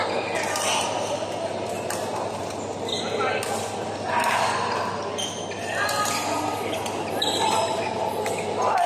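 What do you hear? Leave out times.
Badminton rally in a large echoing hall: sharp racket strikes on the shuttlecock and players' footsteps on the court, coming irregularly throughout. Underneath are voices talking.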